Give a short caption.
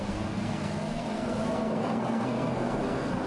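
Twin outboard motors on a boat running at speed, a steady engine drone over rushing water and wake.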